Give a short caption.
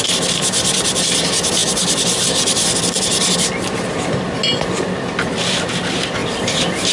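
Paintbrush scrubbing green and yellow paint onto paper in quick back-and-forth strokes, a faint steady scratchy rubbing.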